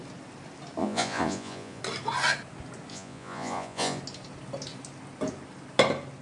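Steel ladle clinking and scraping against a metal cooking pan while mashing and stirring boiled dried peas in thick simmering gravy. The clinks come at irregular intervals.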